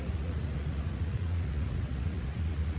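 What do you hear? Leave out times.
Outdoor park ambience: a steady low rumble.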